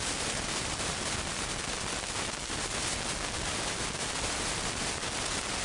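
Loud, steady rushing hiss of noise, even from low to high pitch, with nothing else standing out in it.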